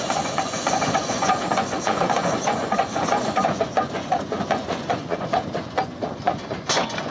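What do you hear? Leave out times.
Achenseebahn steam rack tank locomotive running toward the listener, with rapid exhaust chuffs and steam hiss growing steadily louder as it comes close.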